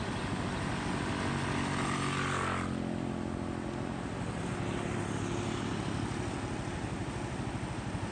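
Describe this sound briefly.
Hino 500 truck's diesel engine running under load among passing road traffic.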